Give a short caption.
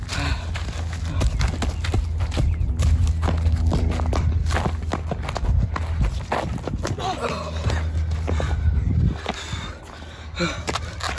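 Scuffling and footsteps on wood chips and concrete as two boys wrestle, with many short knocks and scrapes, and brief grunts and gasps in between.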